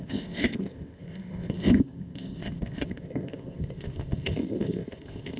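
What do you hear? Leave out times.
Muffled underwater sound from a camera submerged in a river.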